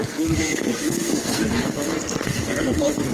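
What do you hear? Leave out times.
Several people's voices talking, too indistinct to make out, over footsteps in fresh snow.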